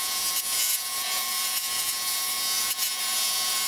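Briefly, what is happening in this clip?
A drill press boring a starter hole through a plywood square, a loud motor hum with cutting noise.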